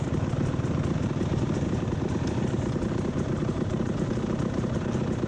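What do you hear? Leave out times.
Off-road dirt bike engines running, the nearest one loud and dense.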